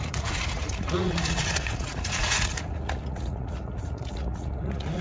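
A double cheeseburger being bitten and chewed, with its paper wrapper crinkling, over a low steady rumble inside a car. Two short hummed sounds come about half a second in and near the end.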